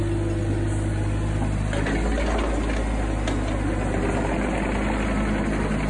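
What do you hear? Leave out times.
Mini excavator's diesel engine running steadily as it digs, with a few sharp clanks scattered through as the steel bucket works the soil and rocks.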